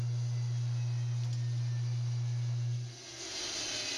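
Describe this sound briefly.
Benchtop bandsaw running with a loud, steady motor hum while its blade cuts through a length of PVC pipe.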